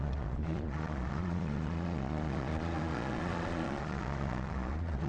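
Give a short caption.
The front-mounted 283 cubic-inch V8 of a V8-swapped Corvair running under way.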